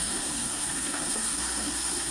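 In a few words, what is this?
gas burner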